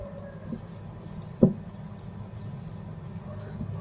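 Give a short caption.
Metal knitting needles clicking against each other now and then while fabric-strip stitches are purled: a few sharp clicks.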